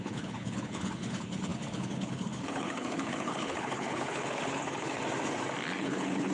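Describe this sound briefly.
Motor engines running steadily amid a crowd's voices. The sound shifts abruptly several times as the scene changes.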